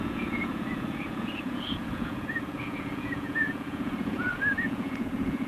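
Triumph Scrambler 1200's parallel-twin engine running at low revs as the motorcycle rolls slowly, a steady pulsing throb that grows a little stronger in the second half. Small birds chirp faintly over it.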